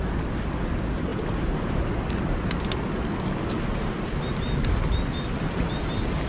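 Steady outdoor rumble of wind and moving floodwater, with a few faint short bird chirps about three and a half to five and a half seconds in and scattered small clicks.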